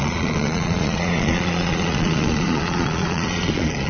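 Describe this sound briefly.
Diesel tractor engines running steadily under load while pulling cultivators through dry soil.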